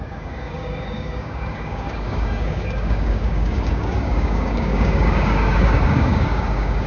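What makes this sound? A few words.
tram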